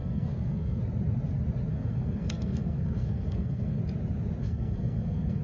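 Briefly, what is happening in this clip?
Steady low cabin noise of an Airbus A380 in flight.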